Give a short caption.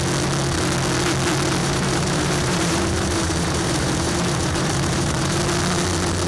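Aerosky H100 quadcopter's electric motors and propellers buzzing steadily in flight, very loud as heard from its onboard camera, the pitch shifting slightly from moment to moment as it hovers and manoeuvres.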